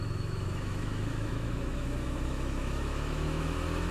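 KTM 390's single-cylinder engine running at low speed on the move, under a steady hiss of wind and road noise. The engine note rises slightly near the end.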